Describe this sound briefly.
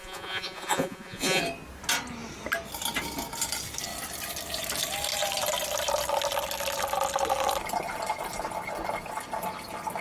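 Hot water running from a brass samovar's tap into a vessel.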